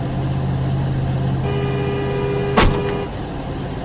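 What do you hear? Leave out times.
Steady drone of a vehicle driving, heard from inside the cab.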